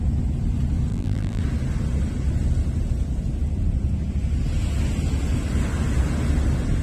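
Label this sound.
sea waves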